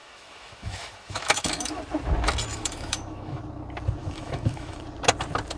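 Car keys jangling with a few sharp clicks, followed by the low steady hum of the car's engine running.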